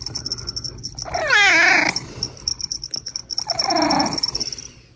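A drowsy, half-asleep Ragdoll cat meows once, the call falling in pitch, about one and a half seconds in, then makes a softer, rougher murmur about three and a half seconds in.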